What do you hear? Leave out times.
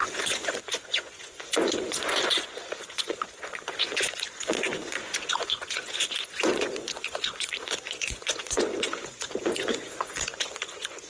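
Close-miked eating sounds: wet chewing and many quick mouth clicks and crackles as chicken curry and rice are eaten by hand and meat is bitten off a chicken leg.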